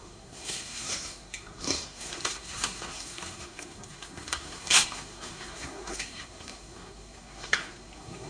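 Maine Coon cat chewing and biting at catnip: faint, irregular crunching and rustling, broken by a few sharper clicks, the loudest about halfway through.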